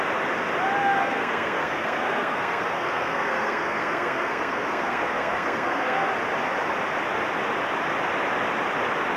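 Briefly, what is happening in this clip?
Steady rushing roar of whitewater rapids.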